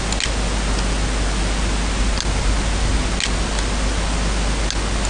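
Computer mouse buttons clicking about five times at uneven intervals, over a faint low hum.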